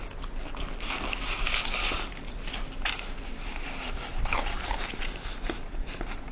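A raccoon pawing through Goldfish crackers in a bowl and eating them: irregular clicking and rattling of crackers against the bowl, with crunching.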